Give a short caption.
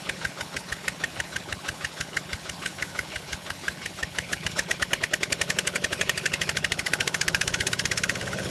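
Single-cylinder diesel engine of a Kubota two-wheel walking tractor chugging through mud with a fast, even pulsing beat.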